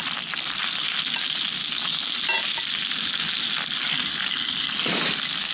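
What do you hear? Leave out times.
Rabbit pieces coated in pancake batter frying in oil in a small cast iron pan, with a steady sizzle. A metal utensil scrapes and taps against the pan now and then as the meat is moved.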